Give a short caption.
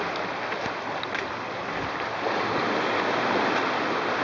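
Small waves washing over a rocky shore.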